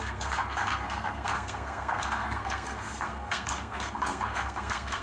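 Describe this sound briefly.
Shih Tzu puppies gnawing on chew treats: a continuous run of quick, irregular clicks and chomps.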